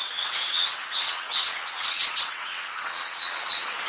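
Blue-and-white flycatcher fledglings calling: a quick string of short, high whistled notes with a few sharp clicks mixed in, stopping about three and a half seconds in.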